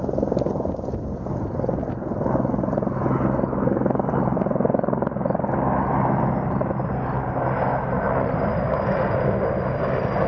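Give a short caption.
Sikorsky S-64 Skycrane heavy-lift helicopter flying past low, with the steady beat of its six-blade main rotor and a thin high whine from its twin turbine engines. The whine dips and rises slowly in pitch, and the sound grows louder as the helicopter comes closer.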